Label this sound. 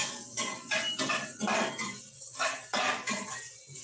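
spatula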